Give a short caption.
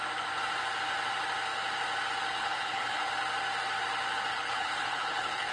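Grizzly G0704 milling machine running, its half-inch end mill cutting a shallow slot across a metal workpiece: a steady motor and spindle whine.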